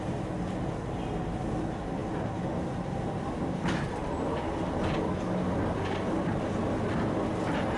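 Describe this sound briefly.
Vintage tram running, heard from inside the passenger car.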